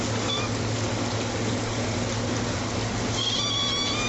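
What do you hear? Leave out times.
Eleven-week-old kittens meowing.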